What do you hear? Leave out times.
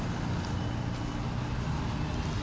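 City street traffic: the engines of passing motor vehicles running, with a continuous road noise.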